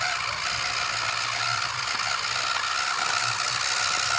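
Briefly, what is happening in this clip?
Small electric gear motor of a homemade model tractor running steadily under load, its gearbox whirring and clattering as it drags a disc harrow through sand.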